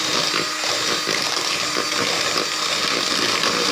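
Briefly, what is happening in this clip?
Electric hand mixer running steadily, its twin beaters whisking thick cake batter of creamed margarine, sugar and egg in a plastic bowl.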